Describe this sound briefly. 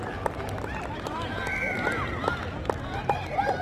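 Several voices calling and shouting over one another, some of them high-pitched, with scattered sharp clicks.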